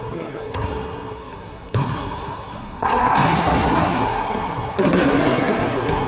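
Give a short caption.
Racquetball rally in an enclosed court.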